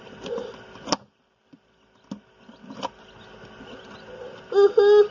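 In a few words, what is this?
child laughter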